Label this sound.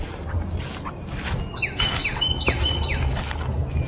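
songbird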